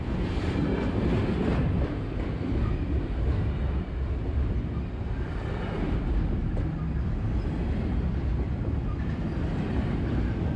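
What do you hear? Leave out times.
Freight cars of a mixed freight train rolling past: a loud, steady rumble and clatter of steel wheels on the rails.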